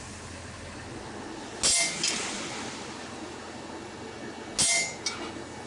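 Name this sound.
bench grinder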